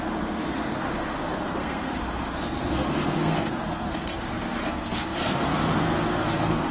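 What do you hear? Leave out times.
Small cabin cruiser's engine running at a slow steady speed as the boat passes close by, a low drone.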